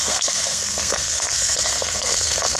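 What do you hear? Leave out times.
Snails in their shells clattering against a metal wok as they are stirred with a ladle and spatula over a wood fire, many sharp clicks over a sizzling hiss.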